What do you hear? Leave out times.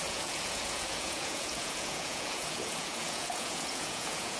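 A steady, even hiss with a few faint clicks scattered through it.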